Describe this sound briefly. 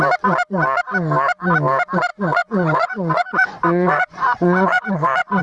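Goose honking.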